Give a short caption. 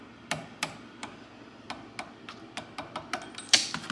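Sharp metallic clicks and clinks from the rusted lock frame and hammer of a Mauser C96 pistol being worked by hand in a vise.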